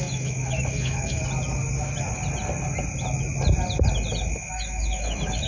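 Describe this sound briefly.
Chicks peeping throughout as a steady run of short, high falling chirps.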